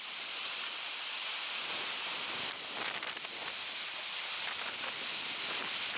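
Typhoon storm surge: floodwater rushing and churning past in strong wind, a dense, steady rush of noise with several sharper swells.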